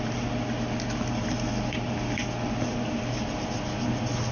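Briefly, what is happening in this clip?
Small plastic toy accessories, a doll's hairbrush and hand mirror, handled and set down on a table: a few faint clicks.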